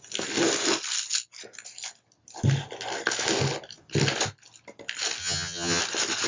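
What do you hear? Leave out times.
Crumpled paper stuffing being pulled out of new sneakers, rustling and crinkling in several long stretches, with short soft knocks of the shoes against a wooden table in between.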